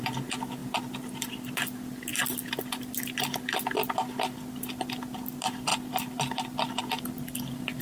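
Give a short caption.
Close-up eating sounds.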